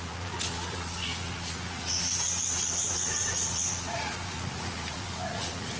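Forest ambience: an insect trilling high-pitched in pulsing bursts of a second or two, over a steady low hum, with one sharp click a little under half a second in.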